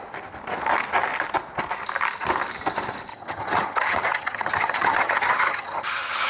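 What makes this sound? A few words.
pouring granules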